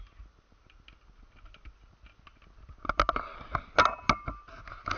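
Close knocks and clatter of things being handled on a boat, faint at first, then several loud sharp knocks from about three seconds in, with a brief squeak around four seconds.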